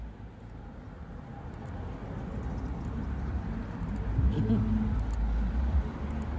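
Steady low rumble of road traffic and moving air, growing louder over the second half, with a few brief snatches of voice.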